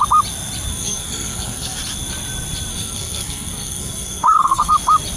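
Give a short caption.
Zebra dove (perkutut) cooing.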